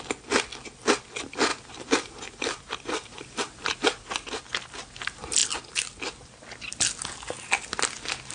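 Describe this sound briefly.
Close-miked mouth sounds of a person biting and chewing small chocolate-coated donut pieces with a cream topping.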